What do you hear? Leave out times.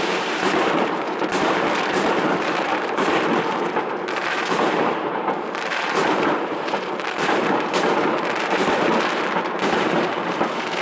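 Aerial fireworks going off in a rapid, unbroken string of bangs, shot after shot with no pause.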